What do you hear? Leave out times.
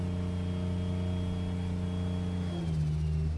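Single-turbo Nissan VQ35DE 3.5-litre V6 of a G35 running at a held, steady engine speed on a chassis dyno.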